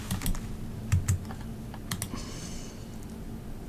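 A few faint, scattered computer keyboard keystrokes, most in the first half.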